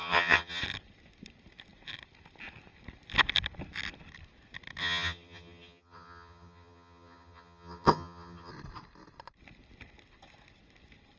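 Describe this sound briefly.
Muffled underwater water noise picked up by a submerged camera.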